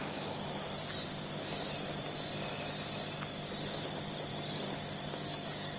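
Crickets chirping in a steady, high, fast-pulsing trill: a night-time insect chorus.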